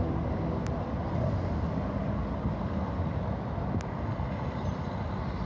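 Vehicle noise: a steady low rumble, with a sharp click about half a second in and another about three and a half seconds in.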